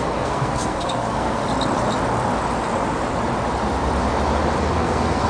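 Steady city street ambience: a constant hum of distant road traffic, with a few faint light clicks a second or two in.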